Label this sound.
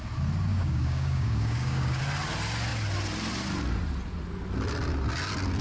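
car engine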